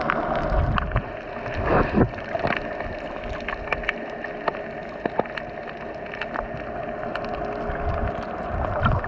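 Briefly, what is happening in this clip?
Underwater sound picked up by a camera held below the surface over a coral reef: a muffled wash of water with scattered crackling clicks throughout.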